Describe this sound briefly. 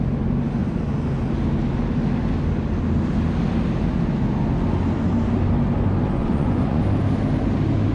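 Sea-Doo GTX 170 personal watercraft engine running steadily at low revs, a constant low hum, over the continuous rush of fast river water, growing slightly louder through the clip.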